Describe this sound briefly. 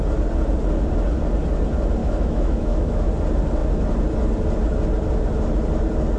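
TEM2 shunting locomotive's diesel engine running steadily under load from a water-rheostat load test, at about 420 rpm on the third power notch, heard from inside the cab as a constant deep rumble. The engine is being run in after a major overhaul.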